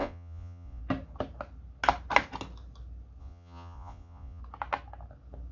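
Hard plastic clicking and tapping as 3D-printed plastic sabot parts are handled and knocked against a clear plastic tray. The clicks are irregular, with the loudest cluster about two seconds in and another near five seconds.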